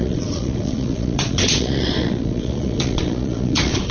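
A quiet room with a few faint, short clicks and rustles, loudest a little under two seconds in, as hands handle a seed-coated cardboard tube and its string.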